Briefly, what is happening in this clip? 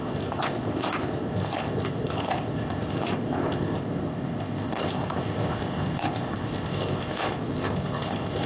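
German Shepherd chewing raw chicken feet, with irregular sharp crunches as the feet break between its teeth.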